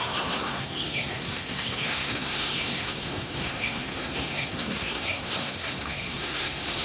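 Small birds chirping over and over, short high chirps about every half second, over a steady rustling and crackling of dry straw stalks as sheep pull at and chew them.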